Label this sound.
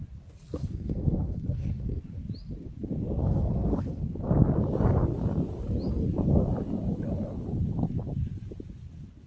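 wind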